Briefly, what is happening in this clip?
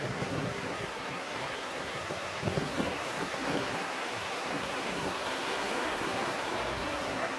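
Ocean surf: small waves breaking and washing onto the beach in a continuous wash, with wind gusting on the microphone underneath.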